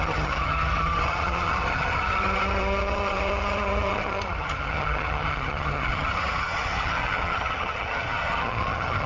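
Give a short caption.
Onboard sound of a KA3 Senior racing kart's 125 cc two-stroke engine at racing speed.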